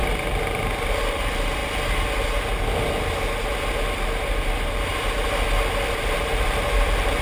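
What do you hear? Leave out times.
Motorcycle engine running steadily while riding along a road at moderate speed, with wind and road rumble on the helmet-mounted camera's microphone.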